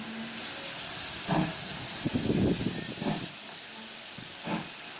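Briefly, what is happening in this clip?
Steam locomotive pulling away.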